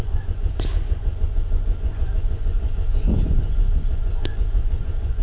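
Steady low rumble of background noise, with a couple of faint clicks.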